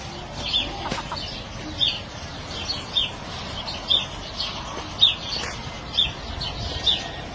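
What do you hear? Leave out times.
Light Brahma bantam chickens calling.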